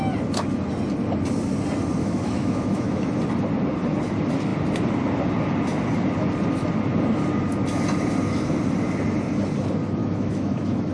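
Cabin running noise of a 200 series Shinkansen travelling at speed: a steady, loud, deep rumble with a few faint ticks.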